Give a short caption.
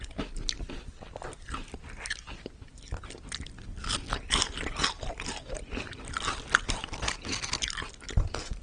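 Close-miked eating sounds: crunchy bites and chewing of crispy fried food, a continual irregular crackle of crunches throughout.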